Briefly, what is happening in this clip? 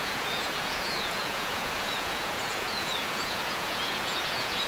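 Small birds chirping and calling here and there over a steady, even hiss of outdoor background noise.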